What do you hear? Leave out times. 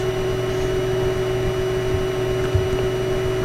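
Steady electrical hum with a faint noise floor and a few short low knocks now and then.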